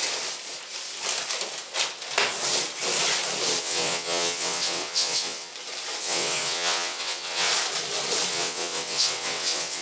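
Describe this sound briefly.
Hands rubbing and pressing a large sheet of paper flat against an oil-painted canvas.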